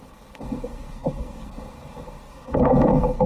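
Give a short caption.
Handling noise aboard a fishing kayak: soft scattered knocks and rustling.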